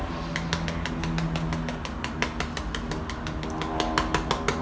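Rapid light tapping as acrylic paint is dabbed onto a canvas to build foliage texture, about five or six taps a second, growing a little louder near the end.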